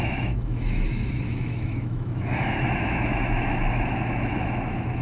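Slow, deep breaths through the nose close to the microphone, long hissing breaths with short pauses between them, over a steady low hum.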